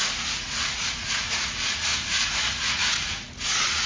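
Dry sand poured from a bowl into a plastic tray: a soft, fluctuating hiss of falling grains that dies away near the end.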